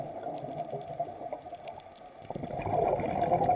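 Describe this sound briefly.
Underwater breathing of a diver.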